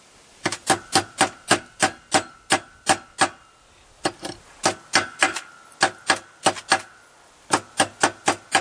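Hammer peening the rivets of a spliced chainsaw chain on an anvil: sharp metallic strikes, about three a second, each with a brief ring. They come in runs of several with short pauses between.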